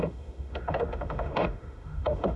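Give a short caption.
Metal spoon scooping granulated sugar from a glass jar and sprinkling it into an enamel bowl of ground feijoa: a run of irregular light clicks and taps of spoon on jar and bowl, with the soft hiss of falling sugar.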